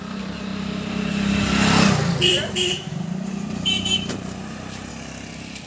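A road vehicle's engine runs steadily, its pitch rising and then falling about two seconds in, with street noise around it. Short high-pitched sounds come twice, about two and a half and four seconds in.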